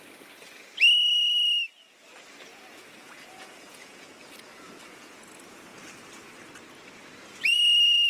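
Two loud whistle blasts, each a single steady high note lasting just under a second, about six and a half seconds apart, over steady wind and water noise.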